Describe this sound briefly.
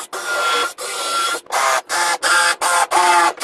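Cordless drill and impact driver driving screws into a wooden frame.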